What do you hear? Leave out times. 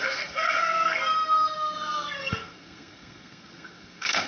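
A rooster crowing.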